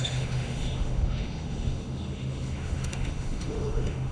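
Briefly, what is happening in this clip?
Small birds chirping and singing, scattered short high calls over a steady low hum, with a few brief low knocks close by.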